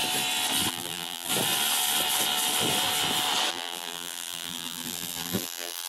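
High-pressure washer jet blasting a watermelon: a steady hiss of water under the pump's even motor drone, with irregular spatter as the jet cuts into the rind.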